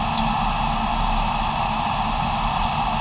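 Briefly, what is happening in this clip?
Steady airliner flight-deck noise in flight on approach: rushing airflow around the windshield over a constant low rumble and hum.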